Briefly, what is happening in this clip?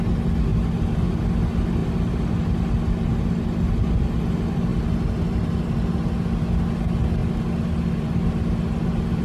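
Engine hum and road noise of an FSO Polonez, heard from inside its cabin while it cruises at a steady speed, with no revving or gear changes.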